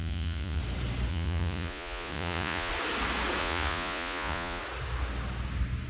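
Small waves breaking and washing up a pebble beach, one swelling louder about halfway through, with wind buffeting the microphone.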